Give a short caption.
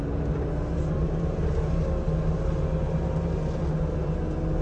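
Forestry mulcher at work clearing brush and small trees: the carrier's diesel engine runs steadily under load, its pitch sagging and recovering slightly as the spinning mulching head grinds through the saplings.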